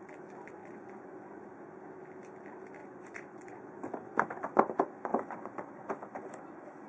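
A cat's paw batting a toy mouse on a corrugated cardboard scratcher: a quick flurry of sharp taps and scratchy knocks starting about three and a half seconds in, over a faint steady hum.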